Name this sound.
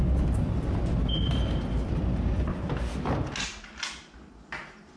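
door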